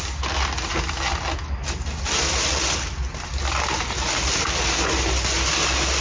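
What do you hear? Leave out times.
Irregular rustling and handling noises with a few light clicks, over a steady low hum.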